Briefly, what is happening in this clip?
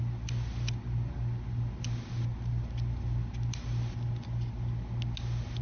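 Scattered sharp clicks and taps from handling a stun flashlight and working its thumb slide switch.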